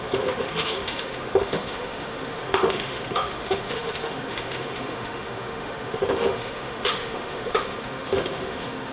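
A metal spoon stirring diced potatoes and pork in a stainless steel pot, scraping and clinking against the pot at irregular moments, over a steady sizzle of the potatoes pan-frying in oil.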